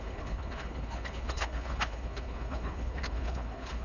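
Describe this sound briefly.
Scattered short metallic clicks and taps as hand tools and small parts are handled on an open engine cylinder head, over a steady low hum.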